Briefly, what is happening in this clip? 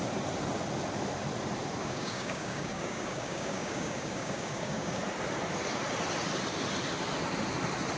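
Water rushing and splashing over the rocks of a small waterfall.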